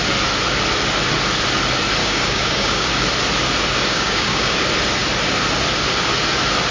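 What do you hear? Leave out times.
Steady rushing noise with a faint low hum, from the running water and pump equipment of an indoor pond filtration system.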